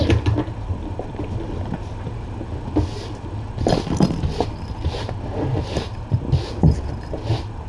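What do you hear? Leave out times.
Irregular soft taps, knocks and rustles of kittens playing and pouncing on the floor and bedding.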